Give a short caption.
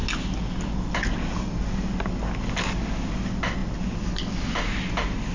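Close-miked eating sounds while tasting pizza.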